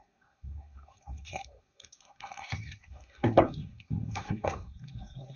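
A hand mixing gram flour with chopped onion, green chillies and coriander leaves in a bowl: irregular rubbing, squeezing strokes, the loudest a few about three and a half to five seconds in.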